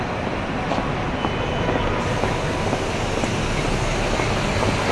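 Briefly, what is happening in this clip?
Steady city street noise at night, made up of a continuous rumble of passing traffic.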